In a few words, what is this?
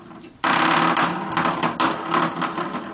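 spring doorstop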